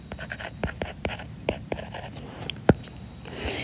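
Stylus writing on a tablet's glass screen: a string of faint taps and short scratches as letters are drawn, with one sharper tap about three quarters of the way through.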